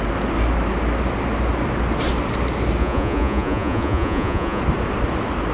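Steady low rumble and hiss of wind buffeting a body-worn camera's microphone, with a brief rustle of clothing against it about two seconds in.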